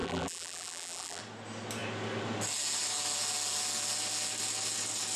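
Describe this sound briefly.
Robotic arc welding.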